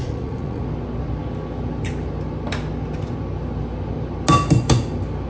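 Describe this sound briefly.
Eggs being tapped against the rim of a bowl to crack them open.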